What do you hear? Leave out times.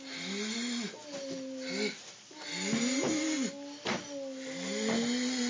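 A man's mock zombie moans: a string of drawn-out, rising-and-falling groans, with a couple of sharp clicks in between.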